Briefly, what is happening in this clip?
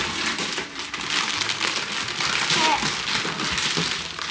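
Foil and paper gift wrap being ripped and crinkled off two large boxes, a near-continuous run of tearing and rustling with many sharp rips.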